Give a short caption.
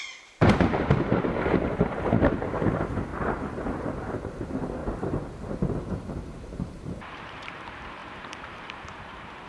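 Birds chirping in quick repeated calls.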